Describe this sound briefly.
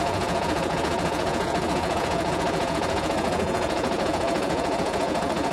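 CNY E960 computerised embroidery machine stitching steadily, its needle working fast while the embroidery unit shifts the hoop.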